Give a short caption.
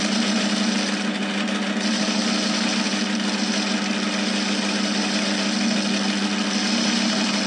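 Metal lathe running steadily with its motor hum while a chamfer is cut slowly on the back corner of a round workpiece, with a hiss from the cut that comes and goes.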